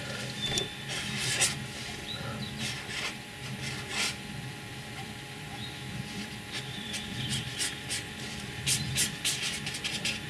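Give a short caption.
Ink pen scratching and rubbing across wet paper in quick sketching strokes.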